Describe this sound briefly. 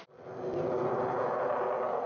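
Aircraft engine noise in short edited segments.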